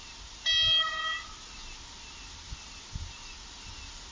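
BKG-2 electric locomotive's horn giving one short, steady-pitched blast, sounded by the crew as the train approaches a level crossing.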